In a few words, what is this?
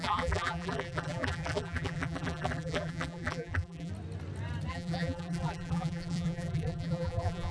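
applause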